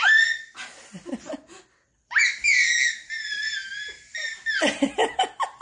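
An infant's high-pitched squeals, the second a long one of about two seconds. Near the end an adult laughs in quick bursts.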